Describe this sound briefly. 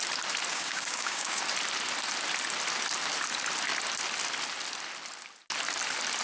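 Steady rain with many small drop ticks.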